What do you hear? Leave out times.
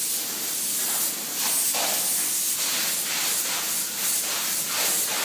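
Spray polyurethane foam gun hissing steadily as it sprays foam insulation.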